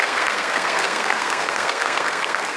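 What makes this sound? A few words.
applause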